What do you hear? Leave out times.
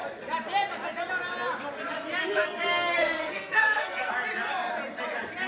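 Men's voices talking heatedly over each other at close range, several voices at once so that no clear words come through.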